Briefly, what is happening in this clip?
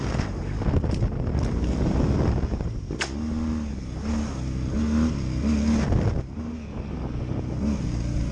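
BMW F800GS's parallel-twin engine being ridden hard off-road, its pitch climbing and dropping again and again with throttle changes and gear shifts.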